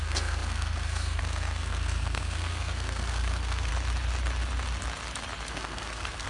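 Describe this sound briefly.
Steady rain falling and pattering on the umbrellas overhead.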